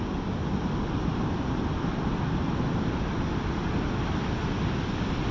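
Pacific Ocean surf breaking offshore, heard as a steady, even rush of noise with no single wave standing out, mixed with wind buffeting the microphone.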